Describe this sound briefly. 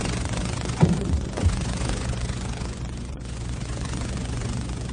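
Sports hall ambience under an old television broadcast: a steady low hum and hiss.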